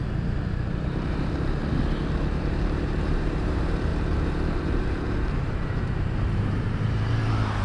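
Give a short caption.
Motorcycle engine running at road speed with a steady rush of wind over the helmet-mounted microphone. The engine note rises and falls a few times.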